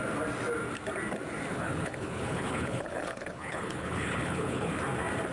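Rubbing and handling noise with a few light knocks as a plastic cutting board loaded with cubed tomato and potato is picked up and carried over to the pot.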